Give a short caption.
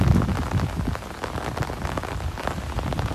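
Steady rain pattering on an umbrella overhead: a dense hiss made of many separate drop taps.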